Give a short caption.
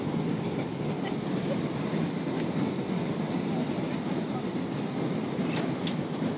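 Steady low roar of an airliner's cabin in flight: engine noise and rushing air, even throughout.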